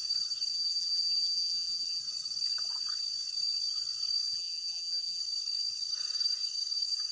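A steady, high-pitched chorus of night insects, a continuous trill that does not let up.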